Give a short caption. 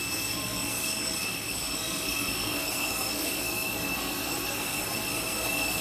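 Steady whine of a jet airliner's turbine: several constant high tones over a rushing hiss, unchanging throughout.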